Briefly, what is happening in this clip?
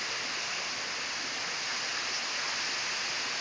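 Heavy rain pouring down in a strong wind, a dense, steady rushing hiss that holds even with no letup.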